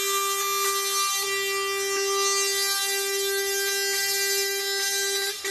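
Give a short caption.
Truck air horn sounding in one long steady tone, held on the same pitch, with a few brief breaks.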